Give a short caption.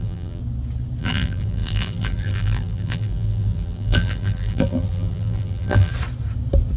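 Pieces of wood being handled between axe strokes: light crackling and rustling.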